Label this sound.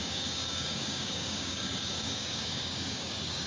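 machining center spindle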